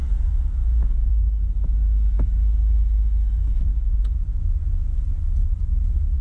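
Steady low rumble of a car heard from inside the cabin, with a few faint clicks.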